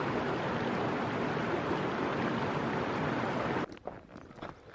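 Steady rush of a rocky mountain stream flowing over boulders close by, which cuts off abruptly about four seconds in, giving way to a much quieter stretch with a few faint scuffs and knocks.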